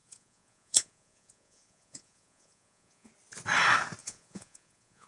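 A few faint sharp clicks, then one breathy exhale lasting about half a second, about four seconds in.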